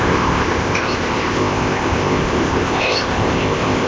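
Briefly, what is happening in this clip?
Ocean surf breaking and washing up the sand, a steady rushing, with faint short high bird calls a few times over it.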